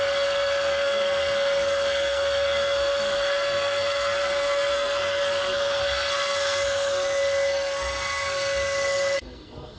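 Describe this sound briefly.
Wood-trimmer spindle of a four-axis CNC router running at steady high speed, a constant whine over a hiss of cutting, as the bit carves a wooden cylinder turned on the rotary axis.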